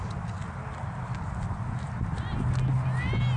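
Outdoor field sound at a soccer game: a steady low rumble on the microphone with a few light knocks, and voices calling out across the field, loudest about two and a half seconds in.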